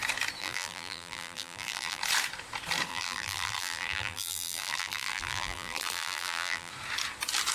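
Crinkling of a plastic wrapper and light clinks of small metal parts in a metal tray as a new starter-motor carbon brush set is unpacked, with a louder burst of crinkling about six seconds in.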